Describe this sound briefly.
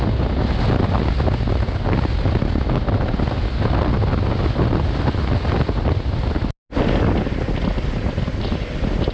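Steady, loud wind noise battering an action camera's microphone on a moving adventure motorcycle, with the bike's running and road noise mixed in underneath.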